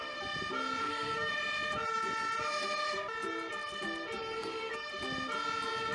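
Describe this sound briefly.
Fire engine's two-tone siren sounding, alternating steadily between a high and a low note.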